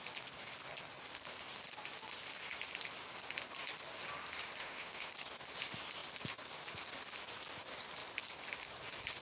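Rain falling steadily on concrete rooftops and a tiled terrace: an even hiss with many separate drops ticking on the hard surfaces.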